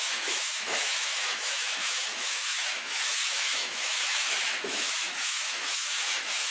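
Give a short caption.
Hand sanding of dried drywall joint compound with a handheld sanding block: quick, rhythmic rasping strokes up and down the wall to take down ridges in the mud.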